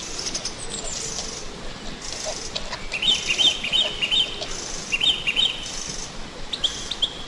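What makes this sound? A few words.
songbird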